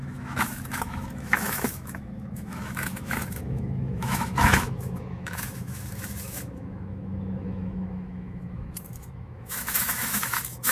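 Dry mesquite pods rustling and clattering against each other and the plastic bucket as a hand rummages through them. It comes in several short bursts, the longest and loudest near the end.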